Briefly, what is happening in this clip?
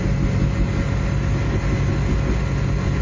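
CH-77 Ranabot ultralight helicopter in flight, heard from inside the cabin: a steady drone of engine and two-bladed main rotor.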